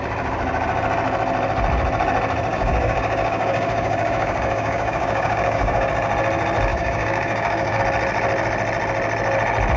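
Vertical milling machine cutting D6 tool steel, the spinning cutter chewing through the steel in a slow finishing pass with a steady, even grinding hum.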